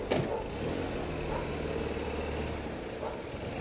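A slow-moving line of cars with a low, steady engine hum and faint voices from onlookers behind it. A single sharp knock comes just after the start.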